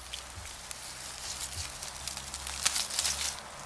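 Leaves and plant stems rustling and crackling as wild greens are picked by hand from low undergrowth. A few sharper crackles come about three seconds in, over a low steady rumble.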